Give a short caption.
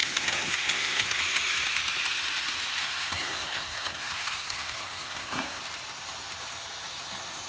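Märklin BR 74 H0 model tank locomotive and its freight cars running on Märklin M-Track metal track.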